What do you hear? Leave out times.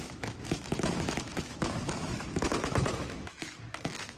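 Fireworks display.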